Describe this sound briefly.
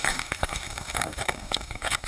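Water heard through a submerged GoPro's waterproof housing: muffled sloshing and gurgling with irregular knocks and clicks as water hits the case.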